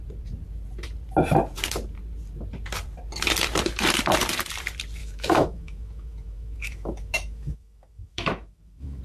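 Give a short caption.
Kitchen handling noises from making buttercream: a spatula scraping and stirring in a stainless steel mixing bowl, with knocks and clicks of bowls and utensils on a wooden board.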